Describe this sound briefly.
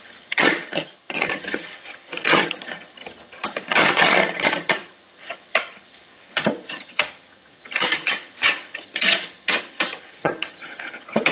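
Thin sheet-metal liner of a sealed ammunition crate being torn open and peeled back by hand: irregular crinkling, tearing and sharp metallic clicks, with short pauses between.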